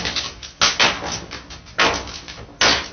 Sound effects > Objects / House appliances
the unrelated prompt was: a drum kick with tomato splatter and multiple friction sounds of sword over rough and rusty sheet metal with tomato splattering The phase shift was caused by doubling/cloning a puny segment at the beginning of only one channel. I don't like this sample at all but I noticed others like samples I consider useless for me. It is usable for other thus I uploaded it for the samplephile community, not for me. • Audacity → View → Toolbars → Device Toolbar • select the Audio Host (Windows WASAPI) • choose the correct recording device (Loopback Option) For example, you might see: "Speakers (Realtek High Definition Audio) (loopback)" The sounds are carefully selected and remixed on WaveLab 11.